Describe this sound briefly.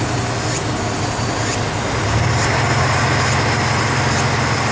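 Diesel railcar idling at a station platform with a steady low engine hum.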